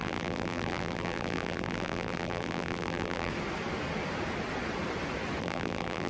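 Steady rain falling, an even unbroken hiss.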